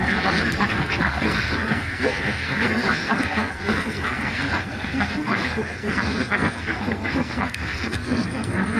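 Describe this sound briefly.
A large flock of domestic ducks quacking, many short calls overlapping into a continuous chatter.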